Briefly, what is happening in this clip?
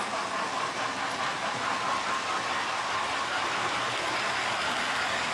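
Model railway trains running on the layout's track: a steady electric motor whine with a fine rattle of wheels over the rails.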